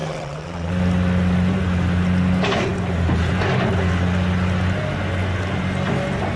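Low, steady engine drone with a hum that gets louder and deeper about half a second in, and a brief crackle about two and a half seconds in.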